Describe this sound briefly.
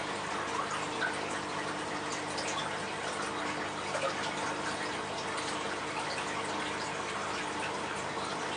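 Steady rush and trickle of aquarium water moving, as from a filter or pump, with a faint steady hum under it and a few small ticks.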